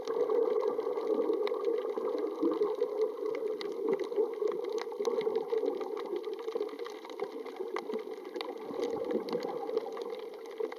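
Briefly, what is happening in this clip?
Muffled underwater noise picked up through a camera's waterproof housing: a steady water rush with many scattered sharp clicks and crackles.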